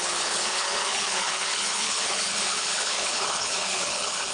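Homemade 3D-printed quadcopter's electric motors and carbon-fibre propellers buzzing steadily as it comes down to land, the pitch wavering slightly with the throttle. The buzz cuts off abruptly at the very end.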